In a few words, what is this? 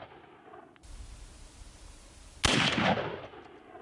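rifle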